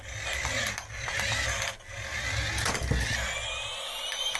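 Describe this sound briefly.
Toy remote-control plane driving across a tabletop: its small electric motor and plastic gears whir and click steadily.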